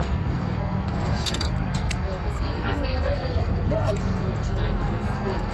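Indistinct background voices of people talking, with a few light clicks and clinks, over a steady low rumble.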